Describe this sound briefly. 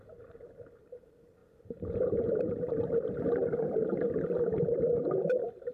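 Exhaled air bubbling out of scuba regulators, heard underwater.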